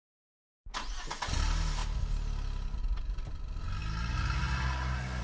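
Vehicle engine sound cutting in abruptly out of silence about a second in, then running with its pitch rising and falling as if revving.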